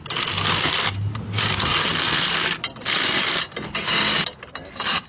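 Socket ratchet clicking in several strokes of about a second each, tightening the U-bolt nuts that clamp the rear leaf spring pack to the axle, with a few short clicks near the end.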